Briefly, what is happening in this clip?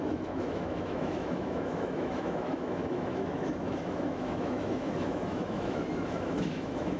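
Railway coach rolling on track, heard from inside the car: a steady wheel-on-rail rumble with occasional clicks as the wheels pass over rail joints and points.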